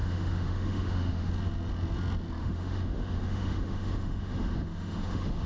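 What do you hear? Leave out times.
Engine of the vehicle they are riding on, running at a steady pace with a loud low drone and road and wind noise.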